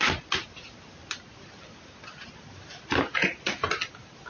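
Oracle cards being shuffled and handled: faint, quick card clicks, a few near the start and a fast run of them about three seconds in.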